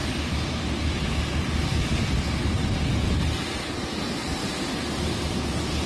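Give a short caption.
The four GEnx turbofans of a UPS Boeing 747-8F freighter at taxi power as it rolls past: a steady jet whine and rumble.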